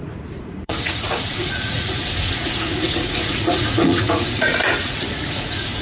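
Kitchen tap running into a stainless steel sink while leafy greens are rinsed in a plastic basket, starting suddenly about half a second in. A few knocks and clatters from the handling, one sharp one near the end.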